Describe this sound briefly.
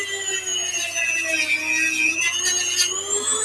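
A high-speed handheld rotary tool runs continuously with a steady high whine, cutting the mounting tabs off a replacement RC landing-gear retract.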